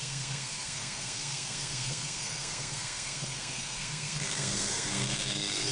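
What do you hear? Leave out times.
Film sound-design ambience: a low steady hum under a hiss.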